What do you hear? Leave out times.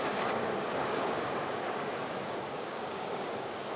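Surf.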